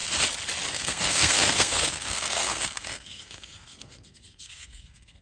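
Thin plastic bag crinkling and rustling as hands unwrap it, for about three and a half seconds. Then quieter handling, with soft rubbing and a few small ticks, as a rolled paper log is taken out.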